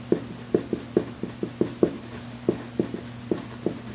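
A pen writing on paper, faintly, with short scratchy strokes about three a second as letters are formed.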